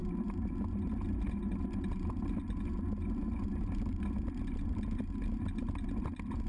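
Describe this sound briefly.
Loud, steady rumble of a dog scooter rolling fast over a dirt and gravel road, with wind on a handlebar-mounted camera's microphone, and a faint steady whine over it.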